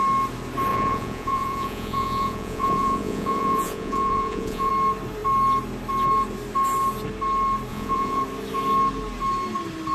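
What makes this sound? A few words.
loader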